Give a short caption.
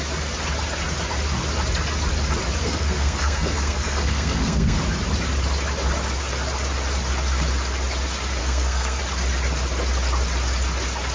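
Heavy rain pouring steadily.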